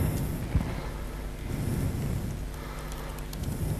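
A few faint clicks of a MacBook laptop keyboard being typed on, and a single soft knock about three quarters of a second in, over the quiet, steady room tone of a lecture hall.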